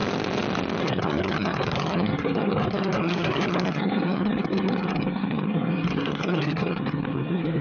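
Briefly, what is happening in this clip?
Ariane 5 rocket climbing away just after liftoff.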